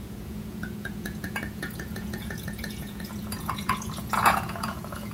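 White wine being poured from a bottle into a wine glass: faint dripping and trickling with a run of quick light ticks, then a louder burst of pouring just before the end.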